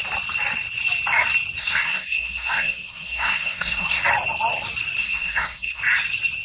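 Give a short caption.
Steady, high-pitched drone of insects, most likely cicadas, holding several fixed tones.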